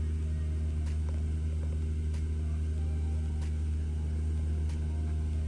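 Double-decker bus engine running steadily on the move, heard from inside the passenger cabin as a loud low drone. A faint short click repeats about every second and a quarter.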